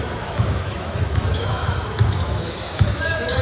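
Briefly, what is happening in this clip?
Basketball bouncing on a hardwood gym floor during live play, repeated dribbles echoing in a large hall, with players calling out to one another.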